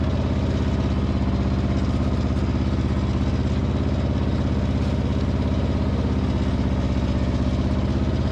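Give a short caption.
Pasquali 425 compact tractor's two-cylinder engine running steadily, with no change in speed.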